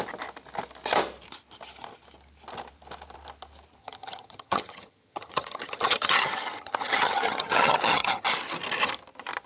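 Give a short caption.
Funko Pop packaging being opened by hand: the cardboard window box and the clear plastic insert crinkling, tearing and clicking in irregular bursts, with short quiet gaps between.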